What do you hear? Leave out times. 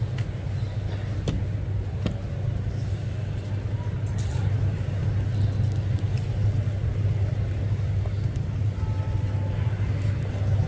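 Steady low rumble throughout.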